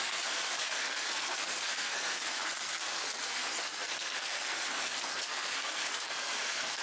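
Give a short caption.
Hail mixed with heavy rain pelting down on the porch, lawn and street: a dense, steady hiss with fine sharp ticks all through it.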